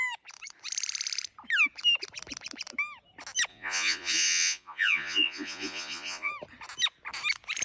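Male Australasian figbird singing at close range: a rapid jumble of short whistled slurs, clicking rattles and harsh rasping notes, with a louder rasping burst about every three seconds.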